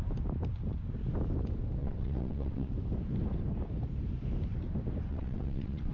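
Wind buffeting the camera microphone: a steady, gusting low rumble with a few faint irregular clicks over it.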